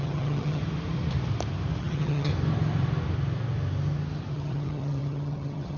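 A steady low rumble that swells a couple of seconds in and eases off after about four seconds, with a couple of light clicks.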